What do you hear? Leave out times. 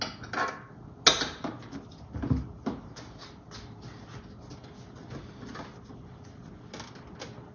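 Metal clicks and knocks of car-seat hardware being handled as the top tether hook is fitted to the vehicle's tether anchor.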